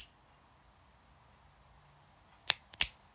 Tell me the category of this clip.
Sound effects > Objects / House appliances